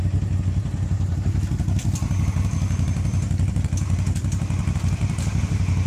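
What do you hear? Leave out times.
An ATV engine running steadily at a constant speed, a low even hum with no revving.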